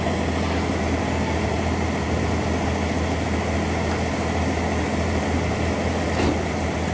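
CAT excavator's diesel engine running steadily with a low hum, the bucket held still. A single sharp knock sounds near the end.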